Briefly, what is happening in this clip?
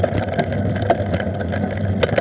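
Mountain bike being ridden fast over a dirt track, heard through a camera on the moving rider: a steady rumble of tyres and wind on the microphone, with constant small clicks and knocks from the bumpy ground.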